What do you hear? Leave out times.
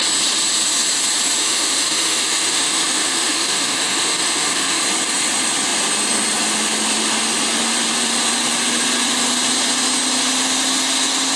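Twin-turbine Airbus EC145 (MBB-BK117C2) helicopter running on the ground with its main rotor turning.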